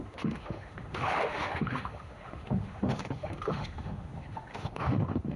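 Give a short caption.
Waves slapping and sloshing against a small wooden outrigger boat, with wind on the microphone and scattered knocks.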